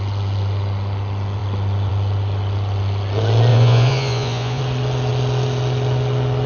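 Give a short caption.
John Deere farm tractor's diesel engine running at low revs.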